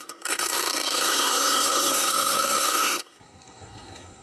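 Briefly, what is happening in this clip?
Turning gouge cutting into a large alder blank spinning on a wood lathe.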